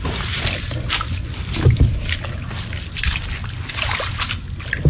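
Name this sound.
water splashing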